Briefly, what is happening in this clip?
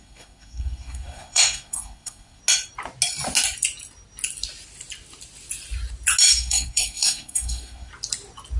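Close-up eating sounds: a person chewing batagor, fried fish dumplings and tofu in peanut sauce, with scattered light clicks of a fork on the plate.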